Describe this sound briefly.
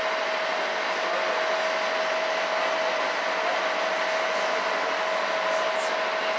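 A cruise boat's engine running steadily while underway, heard from on board: an even drone with a constant hum.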